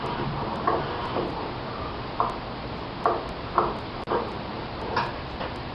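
A few light, irregularly spaced clicks and taps as a hand handles small parts of a shop-built drum sander that is not running.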